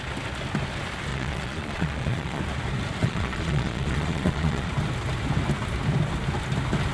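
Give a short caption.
Heavy rain pouring onto a Toyota 4x4's roof and windshield, heard from inside the cabin as a dense steady hiss over the low rumble of the moving vehicle.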